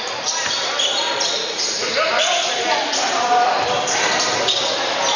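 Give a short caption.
A basketball being dribbled on a wooden gym floor during play, with players' voices calling out, all echoing in a large hall.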